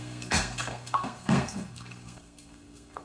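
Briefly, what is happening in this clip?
Shiba Inu licking and chewing a frozen treat: a run of small wet clicks and smacks.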